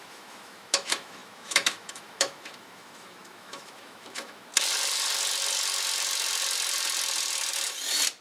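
A few sharp metal clicks as a socket is fitted on a bolt. Then, from about four and a half seconds in, a cordless power wrench runs steadily for about three and a half seconds and stops suddenly, spinning the bolt out.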